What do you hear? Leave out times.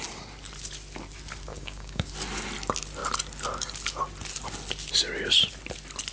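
Close-miked mouth sounds of biting, licking and chewing on a very hard giant gummy candy: irregular wet clicks and smacks, over a faint steady low hum.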